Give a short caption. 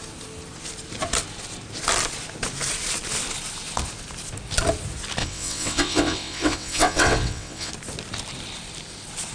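Kitchen handling sounds of kubba dough being shaped on a plastic sheet: scattered clicks and clinks of dishes and utensils on the counter.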